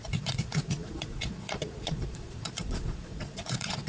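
Thin metal wire pick scraping and clicking inside a smartphone's charging port, digging out packed debris: a quick, irregular run of small sharp clicks and scratches.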